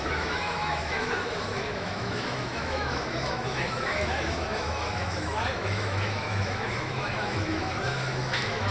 Walking with binaural mics in a casino in Las Vegas
NV, USA, 5 July